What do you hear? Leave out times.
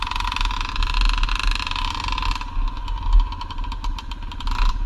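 Dirt bike engine running while riding a trail, rising and falling with the throttle, with rattles and knocks from the bike over bumps.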